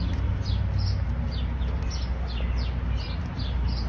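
A bird chirping over and over, short falling chirps about two or three a second, over a steady low rumble.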